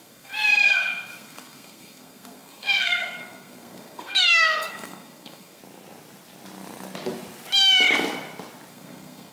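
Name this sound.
kitten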